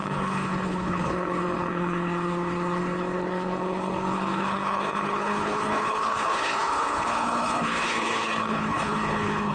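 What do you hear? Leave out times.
Ministock race car engine running hard on practice laps, heard from inside the stripped cabin. Its pitch keeps climbing and falling.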